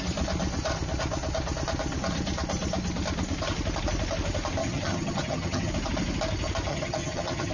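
An engine running steadily at idle, with a fast, even low pulsing.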